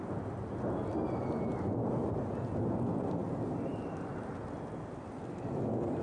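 Low rumbling wind buffeting the microphone, swelling and easing in surges every second or so. Faint high bird chirps sound about a second in and again about four seconds in.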